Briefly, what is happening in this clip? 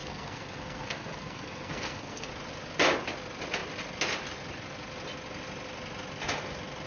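Folding metal table being carried and set up.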